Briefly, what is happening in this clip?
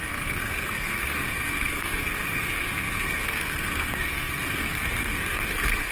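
Honda motor scooter riding along at steady speed: an even engine drone mixed with wind rushing past the camera.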